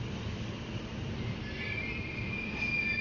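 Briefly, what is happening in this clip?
Pushpak Express passenger train running with a steady rumble.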